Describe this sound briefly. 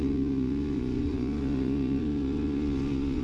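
Honda Varadero's V-twin engine pulling through the gears on a ride.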